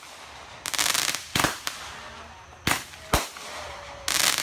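Aerial fireworks going off: about five sharp bangs of bursting shells, with two spells of rapid crackling, about a second in and again near the end.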